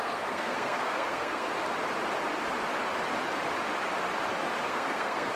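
Steady rush of flowing shallow river water, an even hiss. One short, high, falling chirp right at the start.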